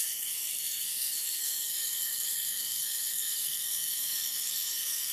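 Handheld fiber laser welder with a Hanwei double wobble head welding a steel tube to a steel plate: a loud, steady, high hiss from the weld.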